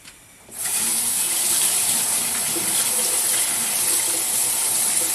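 Water running from a kitchen tap: a steady rush that starts about a second in and stops abruptly.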